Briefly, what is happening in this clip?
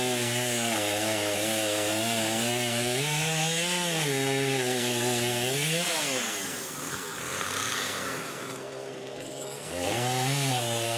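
Chainsaw cutting into the base of a tree trunk, its engine revving up and dropping again and again as it works through the wood.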